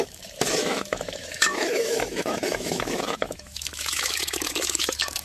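Thick chicken masala gravy in a large cooking pot, making wet, bubbling, sloshing sounds with scattered clicks.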